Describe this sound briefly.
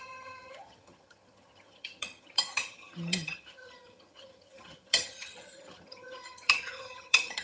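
Metal spoon and fork clinking and scraping against a plate while eating, a handful of sharp separate clinks spread out.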